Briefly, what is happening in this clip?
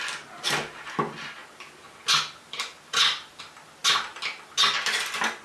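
Handheld tungsten-alloy sharpener scraped in repeated short strokes across the steel jaws of combination pliers, metal rasping on metal.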